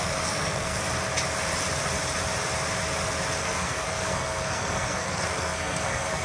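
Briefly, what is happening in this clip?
Steady mechanical noise: an even rush with a constant hum running underneath, unchanging throughout.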